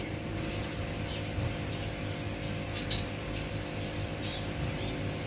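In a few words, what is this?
ambience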